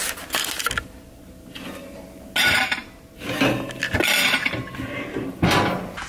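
Clinks and knocks of metal and dishes as a countertop toaster oven's door and rack are handled and a plate and fork are moved about. The sound comes in several short clattering bursts, the loudest about two and four seconds in.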